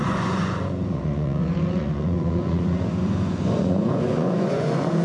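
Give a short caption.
Rally car engines driven hard, revving up and dropping back again and again through gear changes and braking, with tyre squeal and skidding on the wet tarmac at times.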